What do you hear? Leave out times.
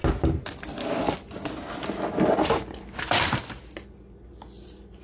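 Handling noise on a countertop.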